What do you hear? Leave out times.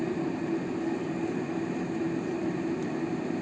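Steady cabin noise of a Boeing 747 taxiing on the ground, its engines at low power: a constant drone with a strong steady hum, unchanging throughout.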